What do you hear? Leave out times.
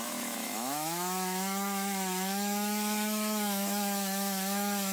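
Two-stroke petrol chainsaw cutting through a tree branch.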